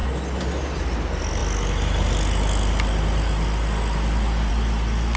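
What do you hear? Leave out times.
Heavy diesel trucks passing close and pulling away, their engines running with a steady low drone.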